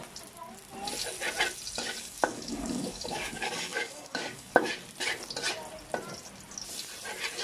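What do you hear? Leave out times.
Garlic cloves sizzling in hot cooking oil in a wok.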